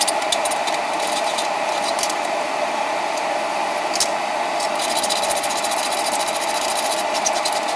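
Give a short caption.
Steel bar stock being handled and set in a small bench vise: scattered light metallic clicks and taps over a steady background machine hum.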